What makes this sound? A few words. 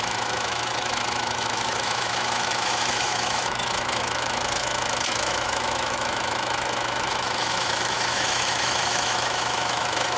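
hum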